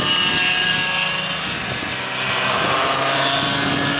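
Several racing go-kart engines, small two-stroke units, buzzing at high revs as the karts pass. Their pitches drift down and back up as the drivers lift for a bend and accelerate out of it.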